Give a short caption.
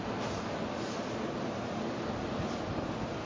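JR East E233 series 5000 electric train rolling slowly along the platform and coming to a stand, heard as a steady rumbling noise under wind buffeting the microphone.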